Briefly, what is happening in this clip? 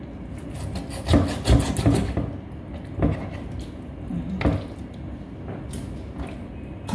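Kitchen knife cutting raw chicken on a wooden chopping board: irregular knocks of the blade against the board, with rubbing and handling of the meat in between.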